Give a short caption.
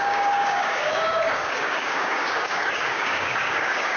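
Congregation applauding loudly just after a baptism by immersion.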